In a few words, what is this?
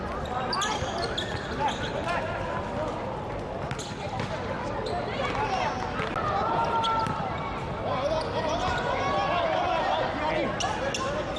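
football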